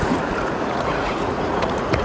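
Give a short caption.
Steady rush of water through river rapids, with scattered small clicks and splashes.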